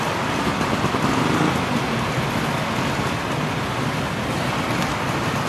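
Engine of a vintage open car running as it pulls away slowly from the start line, with other old cars and motorcycles idling behind; a steady rumble with hiss over it.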